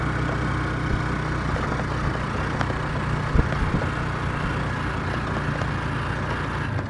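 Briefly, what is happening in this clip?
Vehicle engine running with road noise while driving, heard from inside the vehicle: a steady low hum, broken by a few short knocks.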